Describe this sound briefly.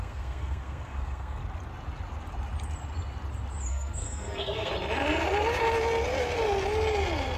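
Electric whine of the Traxxas TRX-4's brushed Titan 550 motor and geared drivetrain.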